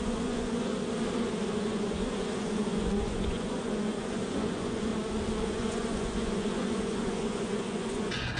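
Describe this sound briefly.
Honey bees buzzing at a hive entrance.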